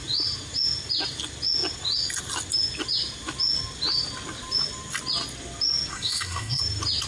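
A bird chirping over and over, about three short high calls a second, each ending in a quick drop in pitch. Now and then come soft clicks of chewing and noodle slurping.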